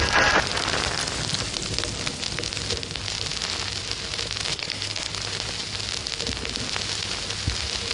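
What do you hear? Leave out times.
Irregular crackling and sharp pops over a steady hiss and a low hum.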